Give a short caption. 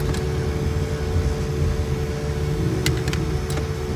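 Car driving slowly, heard from inside the cabin.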